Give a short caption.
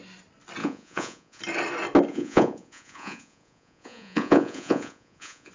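Old French cement tiles scraping and clacking as they are slid across the subfloor and knocked edge to edge in a dry fit.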